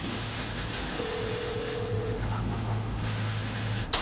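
Telephone call being placed, heard faintly: a short keypad beep just after the start, then a steady ringing tone a little over a second long, over a low hum.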